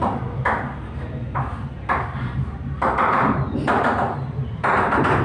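Chalk scraping and tapping on a blackboard in a series of short strokes as a diagram is drawn; the loudest stroke comes about four and a half seconds in.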